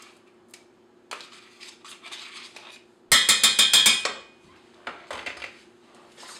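A spoon clinks rapidly against the side of a stainless-steel saucepan while stirring hot toffee: a quick run of about seven strikes a second, lasting about a second, just past the middle. Lighter knocks and scrapes of the utensils come before it and after it, over a faint steady hum.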